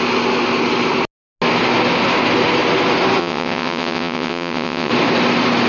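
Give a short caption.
Coffee wet-mill machinery running steadily with a constant motor hum, mixed with water gushing from a pipe onto washed coffee beans.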